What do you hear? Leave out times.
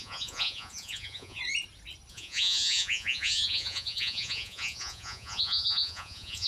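A mixed flock of small aviary birds chirping and calling over one another without a break: a busy chorus of high, short notes and quick trills.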